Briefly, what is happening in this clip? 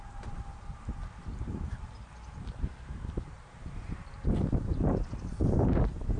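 Footsteps on a concrete floor.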